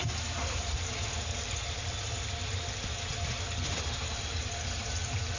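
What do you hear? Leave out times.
Water draining from a bathroom vanity sink down through the pop-up drain's tailpiece, a steady rush of water in the pipe, run as a leak test of the pop-up rod nut.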